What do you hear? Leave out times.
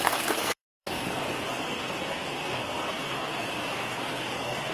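Shallow, rocky river running over and between boulders, a steady rush of water.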